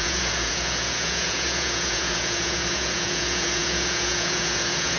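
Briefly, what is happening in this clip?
An electric motor appliance running with a steady hiss and a hum.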